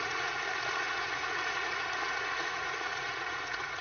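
Audience applauding, a steady, faint, even patter of many hands clapping that holds until the speech resumes.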